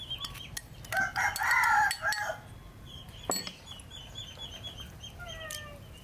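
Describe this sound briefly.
Chickens in a farmyard.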